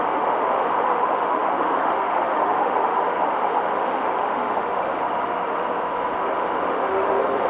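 A steady rushing drone of noise with a faint hum in it, and thin high tones that come and go.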